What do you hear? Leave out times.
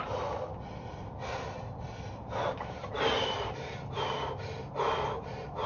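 A man breathing hard through barbell curls.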